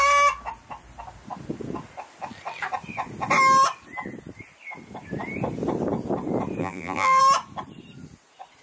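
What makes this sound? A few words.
chicken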